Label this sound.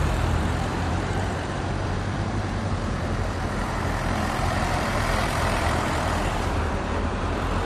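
tractor engine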